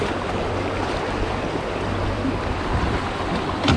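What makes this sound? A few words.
river rapids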